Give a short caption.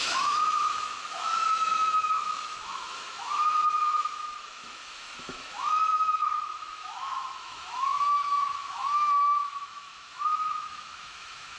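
Water rushing and hissing down an enclosed water slide under a rider's inflatable tube.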